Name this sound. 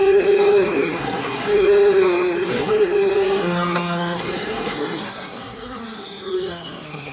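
vacuum cleaner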